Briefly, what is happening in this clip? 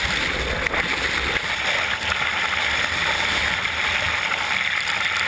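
Water rushing past a bow-mounted underwater camera on a moving sailing yacht: a steady, loud hiss.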